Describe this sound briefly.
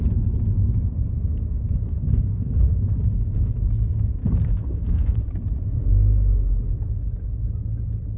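Low rumble of a car driving slowly, heard from inside the cabin: engine and road noise that swells and eases.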